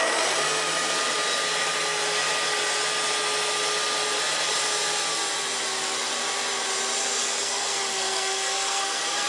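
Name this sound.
track saw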